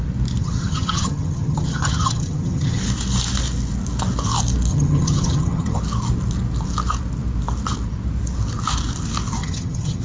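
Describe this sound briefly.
Leopard tortoise (pardalis babcocki) biting and chewing its food.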